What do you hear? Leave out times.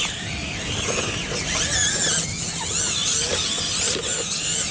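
High-pitched whine of micro-scale RC crawlers' small electric motors and geartrains, wavering up and down in pitch as the trucks are throttled over rocks.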